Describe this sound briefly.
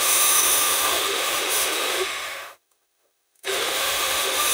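Wood lathe running with a turning chisel cutting the spinning wood blank: a steady scraping hiss over the lathe's hum.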